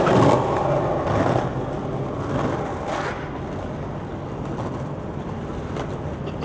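A skateboard coming down onto stone pavement out of a flip trick, with two sharp clacks close together, then its urethane wheels rolling for a moment and fading. After that a steady low hum of city traffic.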